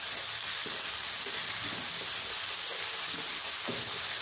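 Chopped garlic and onion paste sizzling in hot olive oil in a kadhai, with a steady hiss. A wooden spoon stirs it and scrapes against the pan now and then.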